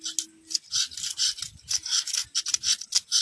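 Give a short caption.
Scales being scraped off small fresh fish: quick, repeated scraping strokes.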